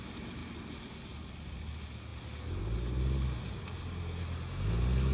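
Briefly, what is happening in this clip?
Low-floor diesel transit bus driving on a wet road. The engine revs up in several rising pulls as the bus accelerates and shifts, drops back and fades around the turnaround.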